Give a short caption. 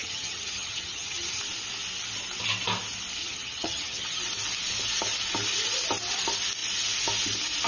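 Chopped onions sizzling steadily as they fry in ghee and oil in a kadhai, being taken towards golden brown.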